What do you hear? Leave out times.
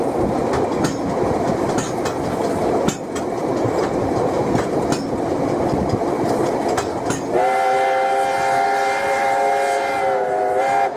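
A train hauled by NZR Ab-class steam locomotive Ab608 running on the track: a steady rumble with clicks from the wheels.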